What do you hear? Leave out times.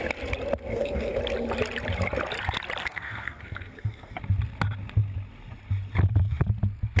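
A fishing boat on open water: uneven low rumbling and buffeting on the microphone with water noise.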